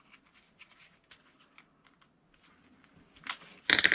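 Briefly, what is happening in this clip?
Scattered small clicks and light rustles of gloved hands pushing cable terminals onto a small push-button switch and handling the wires.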